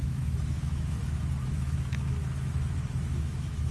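Helicopter running with its rotor turning: a steady low pulsing rotor beat over engine noise.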